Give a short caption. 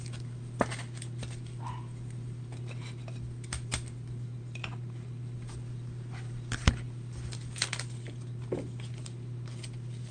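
Trading cards being handled and slid into plastic penny sleeves and top-loaders: soft plastic rustles and scattered sharp clicks and taps.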